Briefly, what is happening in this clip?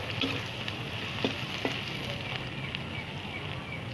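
Sliced onions sizzling faintly in mustard oil in a steel kadai, frying toward brown.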